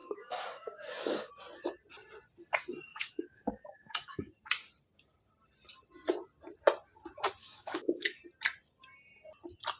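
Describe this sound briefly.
A person chewing food close to the microphone.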